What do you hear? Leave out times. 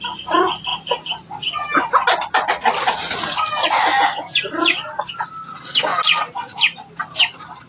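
Backyard chickens clucking and peeping as they crowd in to peck feed from a hand.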